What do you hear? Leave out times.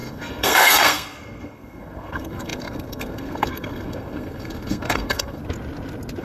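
Small hard clicks and taps of tools and parts being handled on a workbench during hand soldering of push-button switches onto a circuit board.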